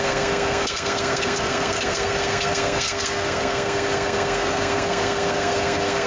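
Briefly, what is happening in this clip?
Steady Boeing 737 Classic flight-deck noise: a constant rush of air and equipment with a steady hum underneath.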